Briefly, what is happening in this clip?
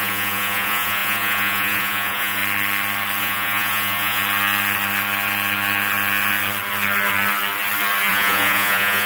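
Ultrasonic cleaner running: a steady electric buzz with a hiss over it that swells and fades a little.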